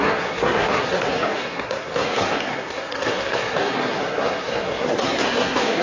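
Paintball markers firing in quick, irregular sharp pops, with paintballs smacking against the inflatable bunkers.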